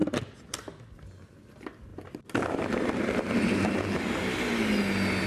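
A few clicks as the lid is fitted on a countertop blender. About two seconds in, the blender starts and runs loud and steady, crushing frozen pineapple chunks with ice cream and juice, and its pitch falls near the end.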